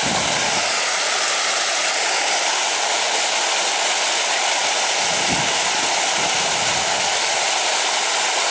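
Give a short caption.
Steady rush of water from two small waterfalls pouring into a pond.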